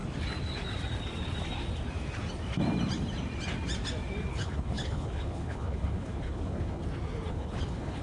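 Birds calling in thin, high, steady notes, with one sharp knock about three seconds in.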